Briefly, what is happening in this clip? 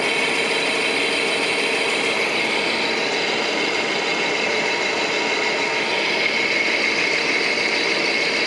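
Mori Seiki engine lathe turning a bar of bearing bronze, its insert taking a light cut.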